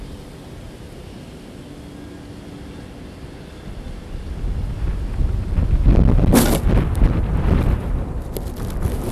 Innovation Way, North Wollongong NSW, Australia - Monday Mornings at UOW Innovation
Recording on the grass behind the UOW Innovation Campus